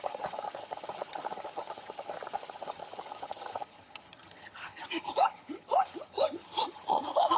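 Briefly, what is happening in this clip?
Whole chickens boiling hard in a wok of water, a dense rapid bubbling.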